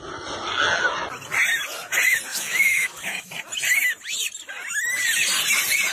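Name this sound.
monkey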